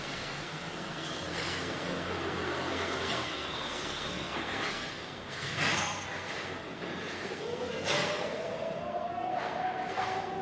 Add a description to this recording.
Construction Sound, Exercise sound alarm, Zoom H2n MS+XY